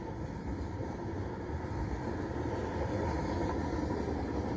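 Freight train cars rolling past close by, a steady rumble of steel wheels on the rails.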